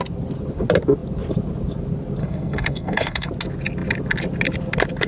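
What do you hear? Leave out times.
Irregular metallic clinks, knocks and rattles as bolts, a pulley and hand tools are handled while the front of a Perkins Prima M50 marine diesel is stripped and its plastic timing-belt cover is worked off. A faint steady low hum sits underneath.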